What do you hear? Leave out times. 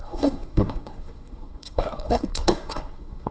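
A wooden spoon scraping and knocking against a stainless steel bowl in short, irregular strokes as the last food is scooped up, mixed with close-up chewing.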